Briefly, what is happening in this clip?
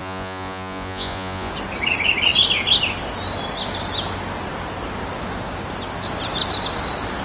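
Small songbirds singing over a steady background hiss.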